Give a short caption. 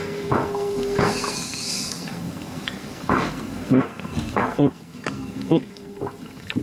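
Pedal-drive fishing kayak under way.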